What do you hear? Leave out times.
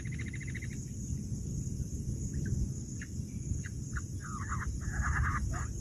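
Steady high chirring of insects.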